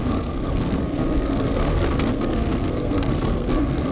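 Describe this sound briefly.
Steady, loud wind rushing over a bike-mounted action camera's microphone at racing speed (about 45–55 km/h), mixed with tyre and road noise and a constant rattle of small knocks.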